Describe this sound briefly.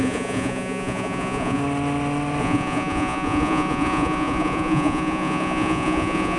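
A 2023 Yamaha MT-09's 890 cc inline-three, heard through a Revoc SP carbon full exhaust system, cruising at steady revs.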